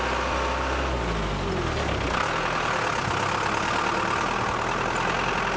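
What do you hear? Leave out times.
A vehicle engine running steadily throughout.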